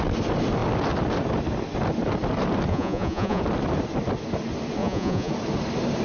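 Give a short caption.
Passenger train running at speed, heard from an open carriage window: a steady rumble of wheels on the rails mixed with wind buffeting the microphone.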